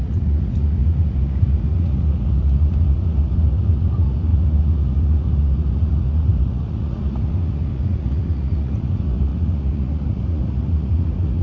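Airliner cabin noise: a steady low rumble of engines and airflow heard from inside the cabin as the plane lands and taxis.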